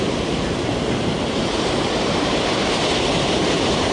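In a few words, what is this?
ocean surf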